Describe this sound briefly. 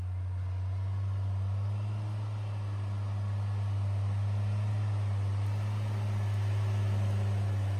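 Engine of a 1978 Bedford M Series 4x4 truck with a petrol engine, running under load as the truck drives across a creek, growing louder as it approaches.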